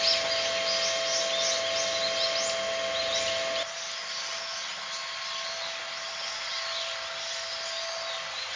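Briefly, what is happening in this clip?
Many small birds chirping in a dense, rapid chatter, with a faint steady hum underneath.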